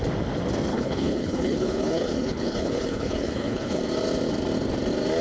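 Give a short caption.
Dirt bike engine running as it is ridden along a trail.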